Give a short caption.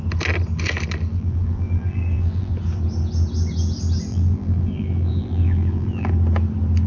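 Small items rattling and clicking in a plastic tackle box as fingers rummage for a sinker, in a few short bursts of clicks. Birds chirp over a steady low hum.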